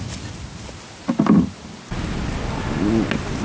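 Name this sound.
wood fire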